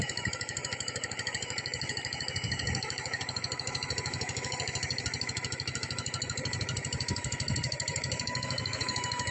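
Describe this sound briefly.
Single-cylinder diesel engine of a two-wheel hand tractor running under load while plowing a flooded rice paddy, with a fast, even chugging beat.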